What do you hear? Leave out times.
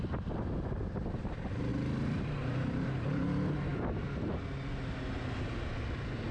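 Kawasaki Z650 motorcycle's parallel-twin engine running as the bike is ridden at low speed.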